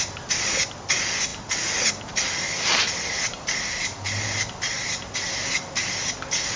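Aerosol can of Rust-Oleum gloss enamel spray paint, fired through a snap-on trigger handle, hissing in short, even bursts about two a second as the trigger is pulled and released on each pass. The spraying stops shortly before the end.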